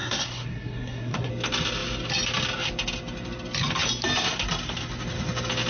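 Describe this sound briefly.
Quarters clinking and clattering in a coin pusher arcade machine, in several bursts of rapid metallic clicks, over a steady low hum.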